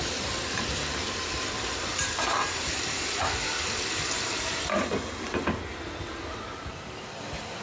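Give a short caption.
Potatoes, flat beans and tomato sizzling in a pan while a metal spatula stirs them, with frequent short clicks and scrapes of the spatula against the pan.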